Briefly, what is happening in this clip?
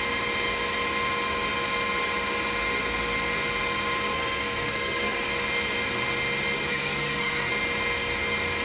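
Glowforge laser engraver running as it engraves a wooden piece: a steady mechanical whir with several constant whining tones that hold unchanged throughout.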